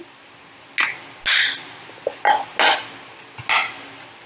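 Plastic makeup compacts and a hand mirror being set down and picked up: a string of sharp clicks and knocks, about half a dozen over two to three seconds, the loudest near one and a half seconds in.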